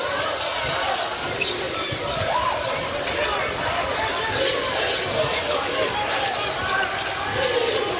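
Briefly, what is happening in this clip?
A basketball being dribbled on a hardwood court, the bounces heard over the steady murmur of an arena crowd and players' voices.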